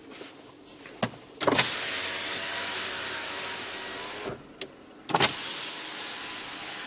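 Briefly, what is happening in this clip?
A car's electric window motors running as the windows are lowered, each run starting with a click.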